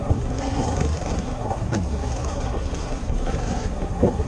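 Steady low rumble of wind and sea around a small open boat, with faint voices now and then.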